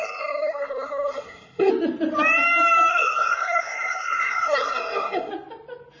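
A cat yowling in a face-off with another cat. One long, drawn-out yowl ends about a second in. A second long yowl starts sharply about one and a half seconds in, holds steady and fades out before the end.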